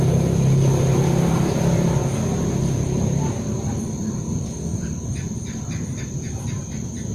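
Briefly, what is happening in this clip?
Insects keeping up a steady high-pitched trill.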